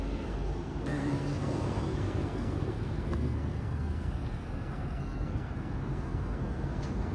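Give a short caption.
Street traffic noise: cars and other vehicles running along a busy city road, a steady low rumble.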